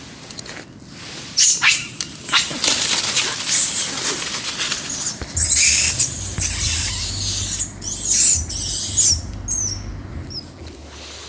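Long-tailed macaque giving a string of high-pitched squeaks and squeals that glide up and down, loudest a little past halfway. Rustling runs underneath, and a low rumble sets in on the microphone from about halfway.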